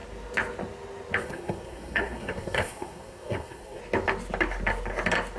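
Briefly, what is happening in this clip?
Small incandescent bulb being unscrewed by hand from the plastic socket of a Bosch refrigerator's interior light: a run of irregular clicks and scrapes from the threaded base turning in the socket.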